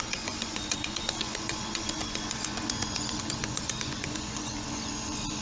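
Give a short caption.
Short-handled hand pick striking stony soil and rocks at the bottom of a dug pit.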